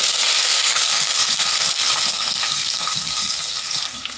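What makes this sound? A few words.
frying onions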